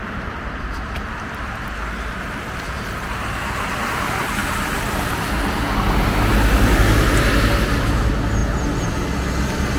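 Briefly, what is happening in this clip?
Road traffic.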